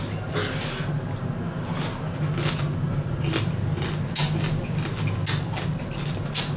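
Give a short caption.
Close-up eating sounds: chewing and sucking on salted ba khía crab from a spicy salad, with a handful of sharp clicks and crunches.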